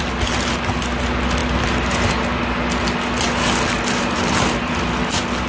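Plastic shrink wrap being pulled off a Blu-ray case: faint, scattered crinkles of the cellophane, with a few light taps as the case is handled, more of them in the second half.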